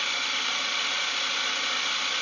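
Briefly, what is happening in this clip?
Milling machine running steadily: a constant mechanical drone with a gear whine as it engraves graduation lines around the edge of a metal disc.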